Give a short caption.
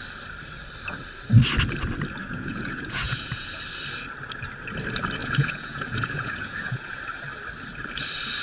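Scuba diver breathing through a regulator underwater.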